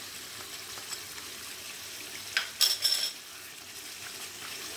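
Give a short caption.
Thick mango pickle in mustard oil and sugar syrup simmering in a pot with a steady sizzling bubble.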